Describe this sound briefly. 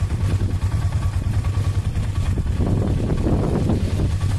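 ATV engine running as a four-wheeler is ridden across a grass field, a steady low rumble while it is far off.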